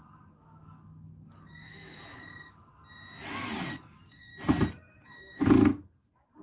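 Cordless drill driving a small screw through a metal coat hook into a wooden board. The motor runs low and steady at first, then in a few short, loud bursts in the second half.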